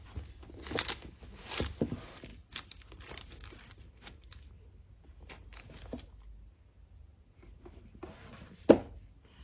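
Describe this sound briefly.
Paperback manga volumes being handled on a bookshelf: pulled out as a stack, slid and pushed back into a row, giving irregular paper rubbing, scraping and light knocks of books against each other and the shelf.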